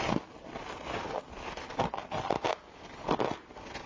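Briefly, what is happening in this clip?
Biting into and chewing a slab of refrozen freezer frost: close, continuous crisp crackling as the ice crystals break up in the mouth.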